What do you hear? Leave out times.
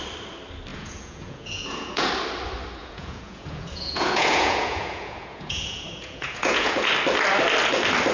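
Squash rally: the ball cracking off rackets and the court walls with echoing thuds at an uneven pace, and court shoes squeaking on the wooden floor between shots.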